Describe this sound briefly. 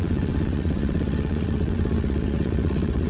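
KTM dirt bike engine running on a stand with the rear wheel spinning, being test-run to check that a JB-Weld repair of its magnesium engine cover holds oil.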